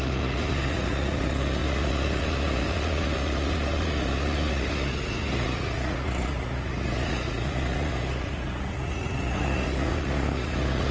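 A 200cc ATV engine running steadily under way, with its note easing down slightly about halfway through.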